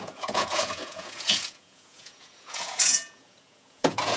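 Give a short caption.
Irregular light clicks, taps and clinks with some rustling, coming in scattered single strokes and thicker clusters.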